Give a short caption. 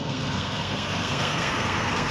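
A large bus driving past close by.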